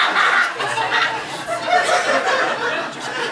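Audience laughing at a punchline, the laughter dying down over the few seconds.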